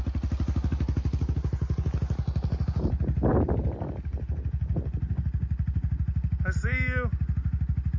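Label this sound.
ATV engine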